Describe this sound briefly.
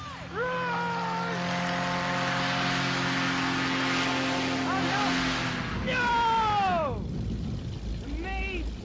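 Propeller aerobatic plane's engine droning, its pitch falling as it passes.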